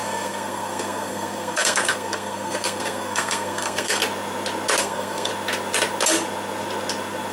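Keystrokes on a TRS-80 Model II computer keyboard, about a dozen sharp clicks, single and in quick pairs, entering a CP/M erase command and a "y" confirmation. A steady low hum runs beneath.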